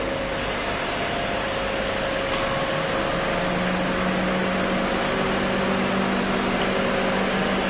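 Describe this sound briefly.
Steady mechanical hum over even noise.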